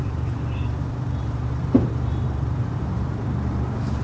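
Steady low hum of idling vehicle engines, with a single sharp knock about two seconds in.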